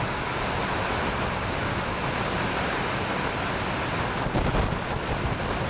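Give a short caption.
Steady loud rush of wind noise on the microphone of an action camera mounted low on a moving motorcycle, with road noise from the ride underneath.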